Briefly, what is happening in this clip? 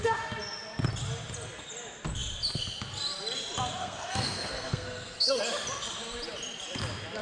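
Indoor soccer game: players' indistinct shouts and calls mixed with repeated thuds of the ball being kicked and bouncing on the turf.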